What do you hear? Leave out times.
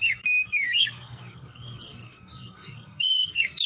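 Oriental magpie-robin singing.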